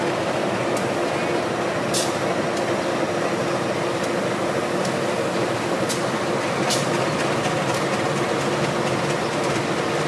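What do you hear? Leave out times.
GE diesel-electric locomotives running in a station yard, a steady engine drone, with a few sharp metallic clicks during shunting.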